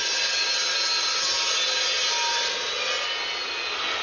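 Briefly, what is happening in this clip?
Evolution S380 tungsten-carbide-tipped metal-cutting chop saw.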